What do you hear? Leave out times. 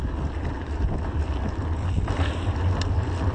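Mountain bike riding down a rough dirt and gravel trail: a steady low rumble of wind on the GoPro's microphone and tyres on the ground, with scattered sharp rattles and knocks from the bike going over bumps.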